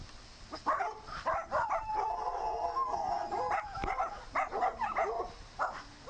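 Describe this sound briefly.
Several dogs barking and yipping in quick, overlapping calls.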